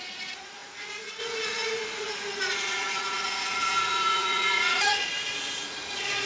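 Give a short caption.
Power saw cutting lengthwise through a steel wall stud.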